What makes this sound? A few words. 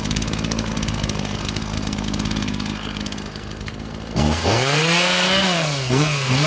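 chainsaw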